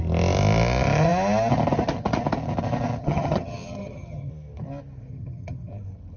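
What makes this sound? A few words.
car engine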